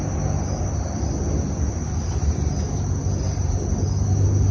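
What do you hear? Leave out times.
A steady high-pitched insect trill, like a cricket, runs over a low hum, while motor oil is poured from a bottle into the push mower's oil fill.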